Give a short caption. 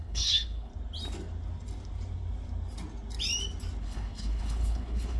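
Canaries chirping.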